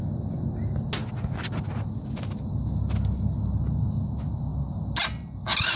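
Light clicks and handling noises over a low steady hum, then near the end a sharp click and about a second of loud mechanical noise as the electric starter turns over the new Chinese 125cc quad engine on its first test start.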